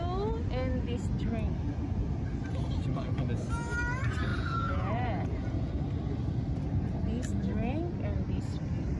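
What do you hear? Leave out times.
Indistinct voices talking over a steady low rumble.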